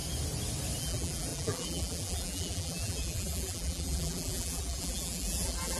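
Steady outdoor background noise: a low rumble with an even high hiss and a few faint chirps.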